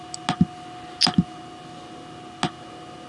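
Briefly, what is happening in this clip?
Computer mouse button clicking, about six sharp clicks spread irregularly, some as quick double clicks, over a faint steady hum.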